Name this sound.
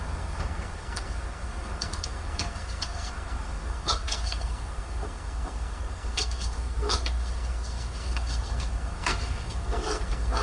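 syringe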